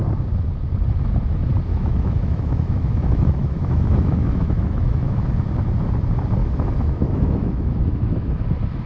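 Airflow buffeting an action camera's microphone during paraglider flight: a steady, loud, low rushing of wind.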